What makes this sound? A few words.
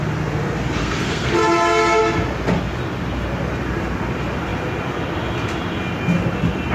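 horn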